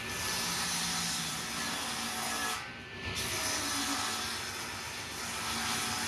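Table-mounted circular saw cutting wood, a loud steady noise that eases briefly about two and a half seconds in.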